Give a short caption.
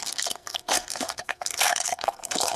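A foil trading-card pack wrapper is torn open and crinkled by hand. A few handling clicks come first.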